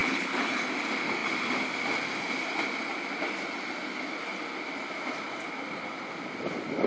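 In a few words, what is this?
streetcar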